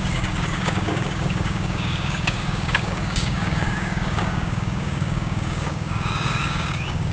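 Footsteps and a stick crunching through dry grass and leaf litter, with a few sharp clicks, over a steady low outdoor rumble.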